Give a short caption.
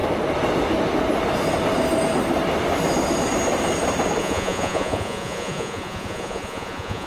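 Korail 311000-series suburban electric multiple unit pulling away, its motor whine rising slowly in pitch as it gathers speed, over wheel-on-rail rumble.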